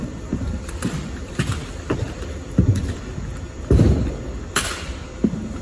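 Drill rifles being spun, slapped and caught in an armed drill routine: irregular sharp knocks and slaps, with footsteps on a hardwood floor, echoing in a large gym. The loudest knock comes about three and a half seconds in.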